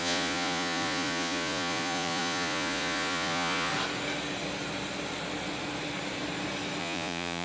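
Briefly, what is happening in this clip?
Perun MDS-170 multi-rip circular saw machine, driven by two 45 kW electric motors, running steadily at speed with its gang of circular blades.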